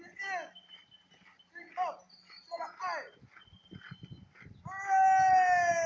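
Marching drill calls shouted in a high young voice to keep a squad in step: a few short calls that drop in pitch, then one long, loud, drawn-out call about five seconds in.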